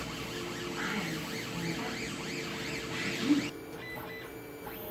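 3D printer printing: its stepper motors whine in quick rising and falling glides over a steady hum. About two-thirds of the way in this switches to a quieter, steadier hum from a Creality CR-10 S5 printing with noise dampeners fitted on its stepper motors.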